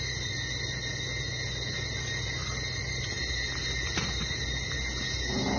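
Night ambience: steady cricket chirring over a low rumble. Near the end a brief louder sound with a pitched low layer comes in, and the rumble thickens.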